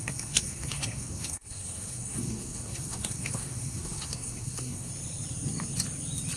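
Steady, high-pitched insect chorus over a low outdoor rumble, with scattered soft clicks; the sound breaks off for an instant about one and a half seconds in.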